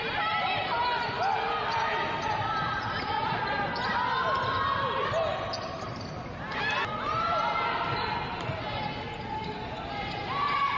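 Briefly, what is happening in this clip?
Basketball game sound in a large hall: a ball bouncing on the hardwood court amid indistinct voices.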